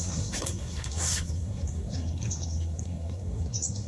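A steady low hum, with a few faint bird chirps a couple of seconds in and some soft brief rustles.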